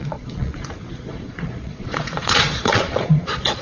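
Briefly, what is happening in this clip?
A large kitchen knife cutting up cooked quail on a wooden cutting board: crunching through the small bones and sharp knocks of the blade on the board.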